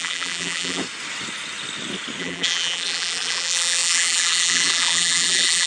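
A power tool cutting into the storm-toppled fence, its steady whine growing louder from about four seconds in. Gusty storm wind buffets the microphone underneath.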